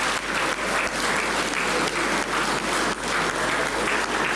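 An audience applauding: dense, steady clapping from many hands.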